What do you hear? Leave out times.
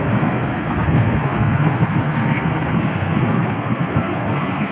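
Atlantic surf breaking offshore and washing in among shoreline rocks: a steady rush of moving sea water.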